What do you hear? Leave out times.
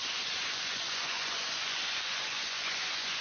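Steady, fairly loud hiss with no rhythm or pitch, unchanging throughout.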